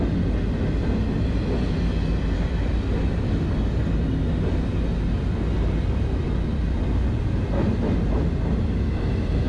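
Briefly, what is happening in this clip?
Intermodal freight train's well cars rolling past at steady speed, their steel wheels running on the rails in a continuous loud noise heaviest in the low range.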